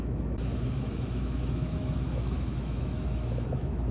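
Espresso machine steam wand hissing steadily, starting about half a second in and cutting off near the end, over a low café hum.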